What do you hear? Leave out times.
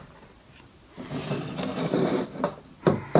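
Metal suppressor baffles and parts being set down one by one on a table: a series of short knocks.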